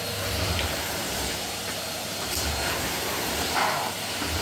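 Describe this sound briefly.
Numatic Henry tub vacuum cleaner running steadily as its floor tool is worked over a laminate floor.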